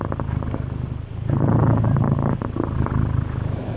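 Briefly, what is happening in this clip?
A black-and-white domestic cat purring.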